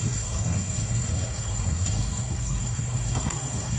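Insects droning as a single steady high-pitched whine, over a low rumble, with one sharp click about three and a half seconds in.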